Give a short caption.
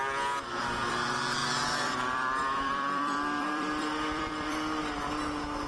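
Honda NS50F's two-stroke 50cc single-cylinder engine accelerating, its pitch rising.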